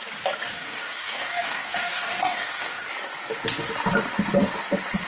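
Kitchen tap running into a plastic measuring jug as it is rinsed out: a steady hiss of water, with a few light knocks and splashes as the jug is turned under the stream.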